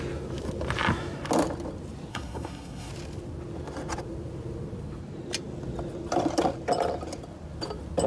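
Scattered light metallic clinks and knocks of hand tools being handled during work on a car's front suspension, with a small cluster of them about two-thirds of the way through.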